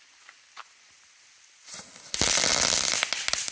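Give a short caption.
Small crackling-salute ground firework going off.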